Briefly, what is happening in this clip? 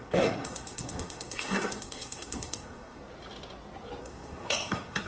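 Wooden spatula knocking against a metal wok while stirring a stir-fry.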